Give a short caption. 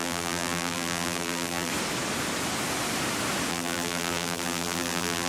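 Steady rushing roar of a large waterfall, Tännforsen.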